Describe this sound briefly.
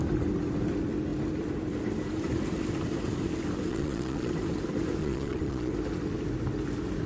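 Mercury outboard motor running at low speed, a steady engine hum.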